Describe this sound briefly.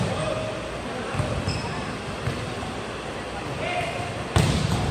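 Volleyballs being spiked in warm-up.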